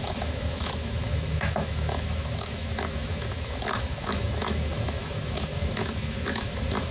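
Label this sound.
rotary encoder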